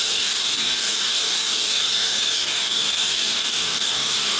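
DeWalt 20-volt cordless drill spinning a buffing pad against a painted part, a steady high whine over a hiss of the pad rubbing in cutting compound. This is the compounding stage, which fills the scratches left by wet sanding.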